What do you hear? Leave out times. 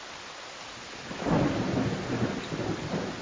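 Thunderstorm: steady rain hiss.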